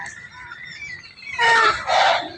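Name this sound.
cat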